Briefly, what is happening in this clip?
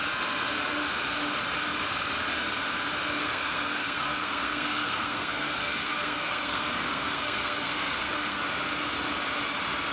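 Steady loud whirring roar at a chassis dynamometer. It comes from the big cooling fan and the diesel Audi A4 1.9 TDI running on the dyno rollers. It holds nearly constant, with a slight slow drop in pitch.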